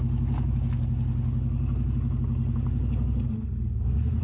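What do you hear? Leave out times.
A four-wheel-drive SUV's engine running steadily under load as the vehicle crawls slowly over loose rocks, with faint clicks of stones under the tyres.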